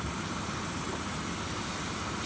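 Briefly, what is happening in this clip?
Air ambulance helicopter running on the ground: a steady engine and rotor drone.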